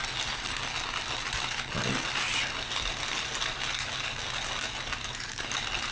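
Brass pepper mill being twisted by hand, grinding peppercorns in a steady dry grinding with many small clicks.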